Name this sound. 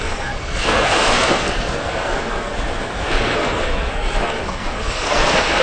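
ocean waves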